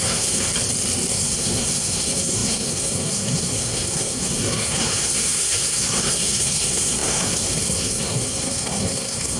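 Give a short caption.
Food sizzling as it fries in a pan on a gas hob, stirred with a plastic spatula that scrapes and clicks against the pan. The sizzle is steady.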